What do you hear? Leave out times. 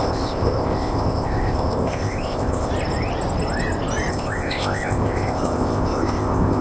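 Outdoor ambience of birds chirping in short repeated calls, with a steady high-pitched insect trill and a constant background hiss.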